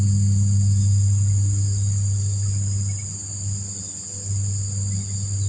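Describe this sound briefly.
Steady, high-pitched drone of insects.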